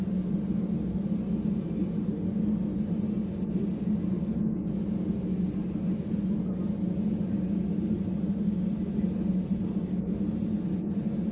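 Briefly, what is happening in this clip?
Gravity-feed spray gun hissing steadily as it sprays base coat paint onto lure blanks, over a steady low machine hum.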